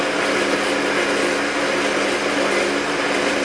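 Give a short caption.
Electric blender running at high speed, blending herbs, garlic, green chillies and raw mango with a little water into a chutney paste.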